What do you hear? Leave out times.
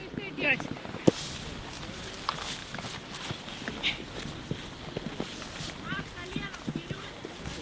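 Footfalls of football players running and skipping over a grass pitch in a warm-up drill: irregular sharp steps, some much louder than others, with faint voices in the background.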